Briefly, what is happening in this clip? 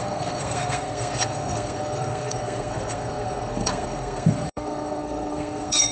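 Milling machine running, its face-mill cutter skimming the deck face of a Hyundai Porter II A2 engine's cylinder block flat.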